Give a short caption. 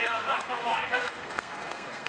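Indistinct voices talking over steady outdoor background noise, with no clear words.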